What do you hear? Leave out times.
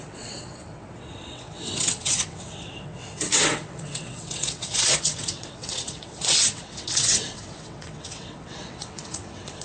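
Foil wrapper of a block of cream cheese being torn and peeled open, crinkling in irregular bursts.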